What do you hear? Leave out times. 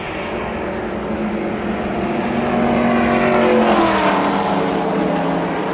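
A racing engine running at high revs, growing louder as it approaches.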